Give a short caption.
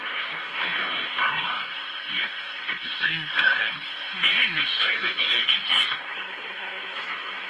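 A 1937 Philco 37-640 radio playing through its speaker while being tuned.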